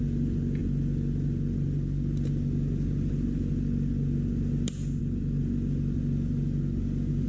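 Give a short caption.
Steady low mechanical hum from a machine running at constant speed.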